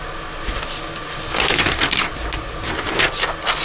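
Sheets of paper rustling and crinkling as a worksheet is handled and turned over. It comes in two spells, about one and a half seconds in and again about three seconds in.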